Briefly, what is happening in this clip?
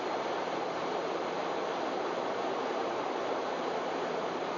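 Steady in-flight cockpit noise of a Bombardier Dash 8-400 (Q400): the drone of its Pratt & Whitney PW150A turboprops and propellers mixed with airflow rush. It is an even, unchanging rushing noise with a low steady hum underneath.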